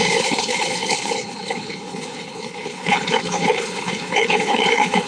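Food processor motor switching on and running steadily while grinding raw salmon. From about two and a half seconds in, salmon chunks dropped through the feed tube knock several times as the blade catches them.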